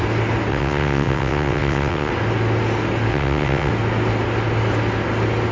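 A steady low hum over constant background noise, with no distinct clicks or knocks.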